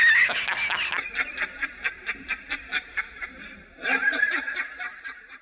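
A man laughing hard in a high, wheezing voice: a long squealing note, then a run of quick short chuckles, then another squealing note near the end.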